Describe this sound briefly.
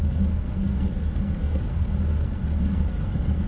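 Steady wind buffeting on the camera microphone and tyre rumble from a bicycle rolling along an asphalt trail.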